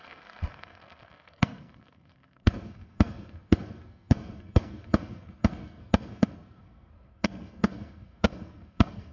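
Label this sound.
fireworks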